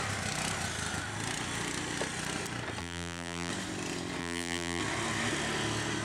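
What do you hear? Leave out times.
Yamaha ATV's single-cylinder engine revving hard on a loose sand track, its pitch rising and falling again and again as the rider works the throttle.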